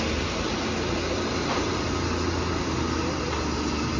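Truck engine of a fuel tanker running as the truck pulls slowly forward, a steady low hum.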